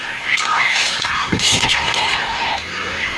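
Distant voices of children and spectators on a soccer field. A sharp knock comes about half a second in, and a steady held tone lasts about a second near the middle.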